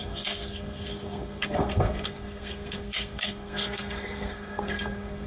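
Sharp clicks and light knocks of plastic and metal as a backpack brush cutter's flexible drive shaft is handled and fitted into the engine's clutch housing, about five clicks with the loudest pair about two and a half seconds in. A faint steady hum lies underneath.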